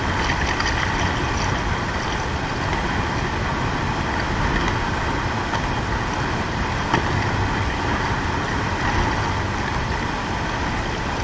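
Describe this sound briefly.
Steady noise of wind and choppy open-ocean water, with no distinct events.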